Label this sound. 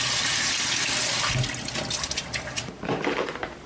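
water tap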